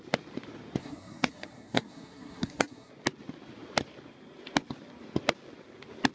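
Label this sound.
fireworks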